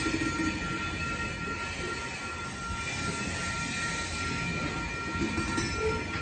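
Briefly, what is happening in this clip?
Freight train's covered hopper cars rolling past, the wheels rumbling on the rails with a steady high-pitched wheel squeal over them.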